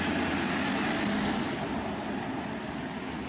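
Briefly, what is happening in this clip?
Steady outdoor background noise, a hiss over a low rumble.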